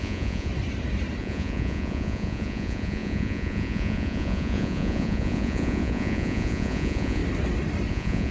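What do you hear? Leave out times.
Freight train of covered hopper cars and a tank car rolling past at close range: a steady rumble of steel wheels on the rails.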